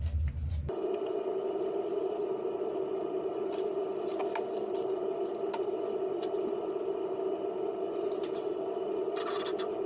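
A steady hum of several held tones starts suddenly about half a second in and holds, with a few faint clicks and ticks over it.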